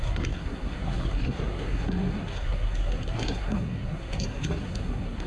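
Steady low rumble of background noise with scattered light clinks of a metal spoon against dishes.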